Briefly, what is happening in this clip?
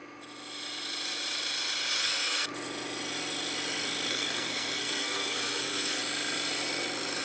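Spindle gouge cutting a walnut blank spinning on a wood lathe: a continuous scraping hiss of the cut over the steady hum of the lathe.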